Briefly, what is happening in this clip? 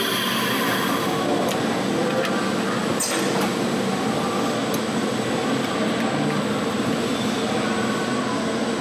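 2006 Nissan Altima's four-cylinder engine idling steadily with cylinder four dead, a misfire on one cylinder.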